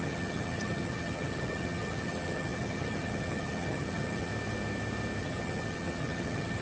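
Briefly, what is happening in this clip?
A 1997 Ford F-150's engine running with its newly reinstalled electric radiator fans blowing, giving a steady rush of air over a low hum.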